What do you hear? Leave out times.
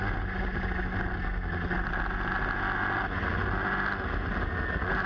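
Formula Junior single-seater's engine heard onboard at racing speed, its pitch climbing through the gears with breaks at each upshift.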